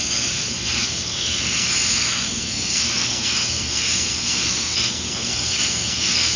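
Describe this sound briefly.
Airbrush spraying green paint.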